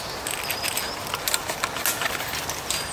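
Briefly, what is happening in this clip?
Metal hurricane lantern being handled as a leather holder is fitted around it: a handful of sharp metallic clicks and clinks, spaced irregularly.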